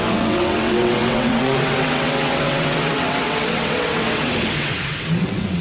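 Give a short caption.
High-performance V8 engines running on an engine dynamometer.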